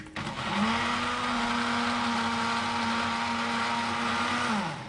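Electric mixer-grinder blending a cooked tomato and beetroot puree with a little water. The motor spins up about half a second in, runs at a steady pitch for about four seconds, then winds down and stops near the end.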